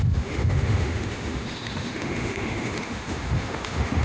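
Footsteps through grass, with a few soft low thuds, over faint outdoor ambience.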